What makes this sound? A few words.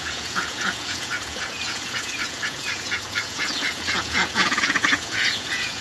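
duck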